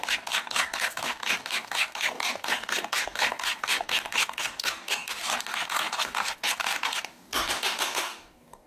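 Metal spoon stirring a thick yogurt mixture in a ceramic bowl: a rapid run of clinks and scrapes against the bowl, with a short denser scrape about seven and a half seconds in, then it stops.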